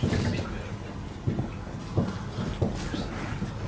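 Felt-tip marker writing on a whiteboard: a few faint, short strokes and taps.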